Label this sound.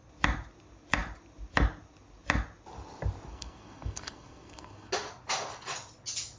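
knife chopping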